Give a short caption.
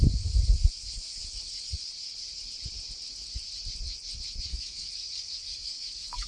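Steady high-pitched insect chorus.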